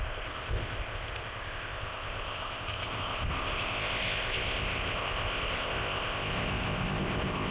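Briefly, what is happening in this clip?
Fire engine's diesel engine running and revving as it pulls out of the station and drives past.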